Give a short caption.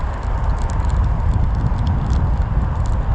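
Wind buffeting the microphone in a steady low rumble, with faint, irregular ticks scattered through it.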